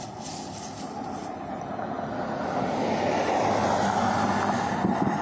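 A road vehicle driving past: a rushing rumble that swells to a peak about four seconds in and then starts to fade.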